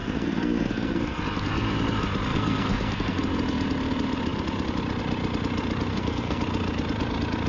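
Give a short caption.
Dirt bike engine running on a trail ride, its pitch rising and falling with throttle and gear changes.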